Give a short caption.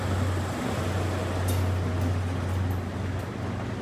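InterCity 125 High Speed Train running slowly past.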